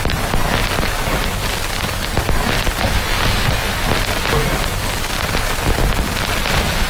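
Ambient noise soundscape: a steady hiss with irregular sharp crackles and clicks, several a second, over a low hum.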